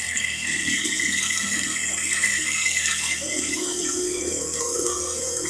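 Hadamba threshing machine running off a tractor: a steady low hum under a constant rushing hiss as crop is fed through and threshed.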